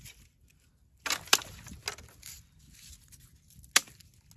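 Dry sticks being handled, rustling and scraping, with two sharp cracks of wood: one about one and a half seconds in, and a single loud snap about four seconds in.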